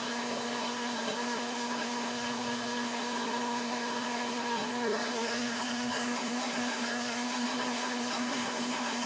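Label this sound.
shop vacuum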